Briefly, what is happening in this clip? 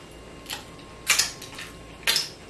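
Close-miked chewing and lip-smacking of skewered fried Filipino street food such as fish balls and kwek-kwek.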